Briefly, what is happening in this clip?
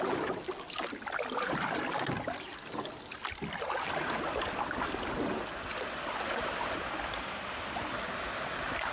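Surf washing on a beach with wind noise, and a few sharp clicks.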